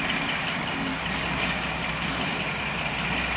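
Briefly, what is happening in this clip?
Class 42 Warship diesel-hydraulic locomotive running as it approaches and passes with a train. Its steady engine note grows louder throughout.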